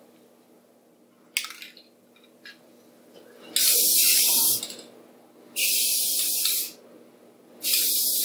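Aerosol spray-paint can spraying black paint in three short bursts of hiss, each about a second long and about a second apart, with a single sharp click about one and a half seconds in.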